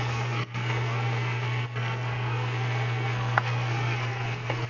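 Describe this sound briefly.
A steady low hum over an even hiss of chorizo frying in oil in a nonstick pan, with a few faint ticks as a spatula stirs it.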